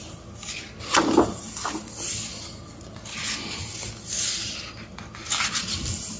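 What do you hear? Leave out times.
Pages of a thick-paper hardcover comic book being turned by hand.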